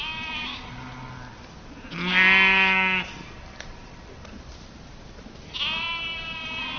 Beselich, Niedertiefenbach - sheep-run at night
meadow with sheep near forest, night ambience
(Sony PCM D50)
Germany, July 2012